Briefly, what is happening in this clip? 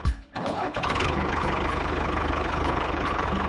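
Tractor engine running steadily.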